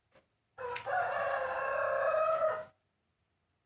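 A rooster crowing once: a short opening note, then one long held call lasting about two seconds.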